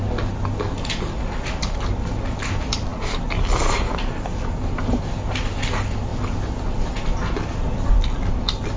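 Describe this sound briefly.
Close-miked wet chewing and biting of glazed cola chicken wings, with sticky squishing as the wings are pulled apart by gloved hands. Many small clicks run throughout.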